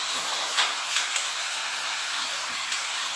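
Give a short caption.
A few light metal clicks from a Honda CBR's rear brake caliper and its pad pin being handled and fitted, over a steady hiss.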